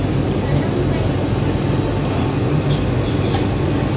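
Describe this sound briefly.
Busy restaurant room sound: indistinct background chatter over a steady low hum.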